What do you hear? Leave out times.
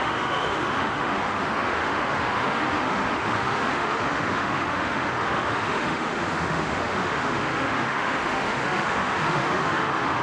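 Steady road traffic noise, an even rushing hiss without breaks.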